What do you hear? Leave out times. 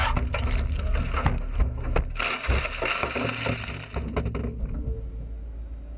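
Toyota Starlet race car rolling over after digging into soft, waterlogged grass: its four-cylinder engine running.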